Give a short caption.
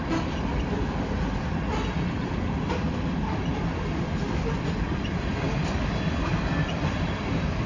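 CSX manifest freight train of covered hopper cars rolling past steadily. Its wheels on the rail make a continuous low rumble with scattered sharp clicks.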